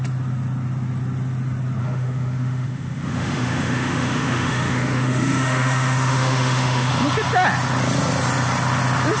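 Engine of a towable industrial air compressor running with a steady low hum. About a third of the way in a loud hiss joins it and holds.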